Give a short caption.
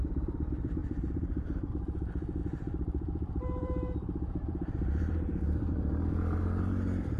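Bajaj Pulsar 125's single-cylinder engine running steadily at low speed as the bike rolls slowly, heard from the rider's helmet.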